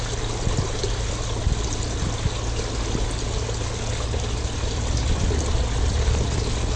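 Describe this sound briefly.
Pond water trickling steadily.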